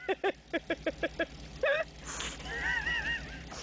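A person laughing hard in a quick run of short bursts, then a few more wavering laughing calls, over the low steady running of a Land Rover engine pulling on a tow rope.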